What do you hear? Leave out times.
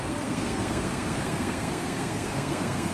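The Falls of Dochart in flood: the River Dochart's rapids pouring over rocks in a steady, loud rush of white water.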